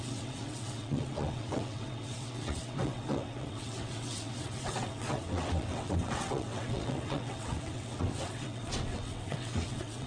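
Gloved hands pressing and rubbing batter-coated sandwiches into a metal tray of coarse breadcrumbs: soft, irregular rustling and scraping with occasional light knocks, over a steady low hum.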